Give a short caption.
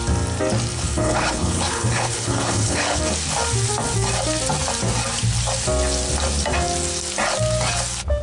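Chopped garlic and spices sizzling as they fry in butter and olive oil in a nonstick pan, with a wooden spatula stirring and scraping through them.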